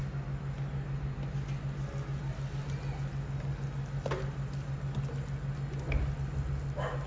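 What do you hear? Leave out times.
Chicken tinola simmering in a covered pot: scattered bubbles pop and gurgle now and then over a steady low hum.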